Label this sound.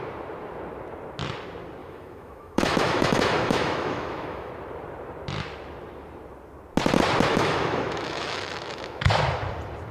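fireworks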